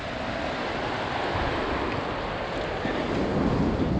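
Sea surf breaking and washing over the rocks of a breakwater in torrential rain, with wind rumbling on the microphone: a steady rushing noise that swells a little about three and a half seconds in.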